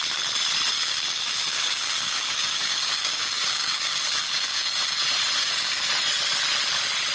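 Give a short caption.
Makita angle grinder with a diamond wheel cutting through a stone paving tile: a steady, loud motor whine over the hiss of the wheel grinding the stone.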